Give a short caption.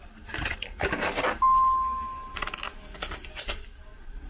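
Handling noise of a magnetic phone case with a glass privacy screen: scattered clicks, taps and rustling scrapes as the case and glass are pressed and turned in the hands.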